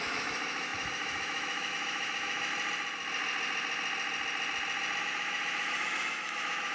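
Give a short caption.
Simulated diesel engine sound of a scale RC heavy vehicle, running steadily at a low, even speed.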